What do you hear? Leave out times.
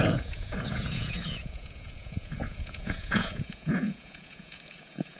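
Underwater camera audio: water rushing and bubbling around the camera housing, with irregular muffled knocks and clicks.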